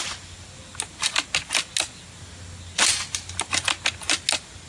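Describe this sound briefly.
Crosman GF529 spring-powered bolt-action airsoft sniper rifle firing repeatedly.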